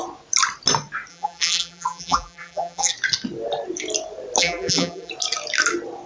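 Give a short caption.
A small plastic cap being swished and rinsed in water inside a plastic jug: water sloshing with small clicks of plastic.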